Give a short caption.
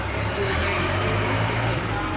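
Street sound.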